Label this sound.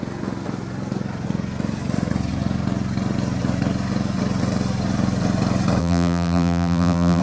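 lawn mower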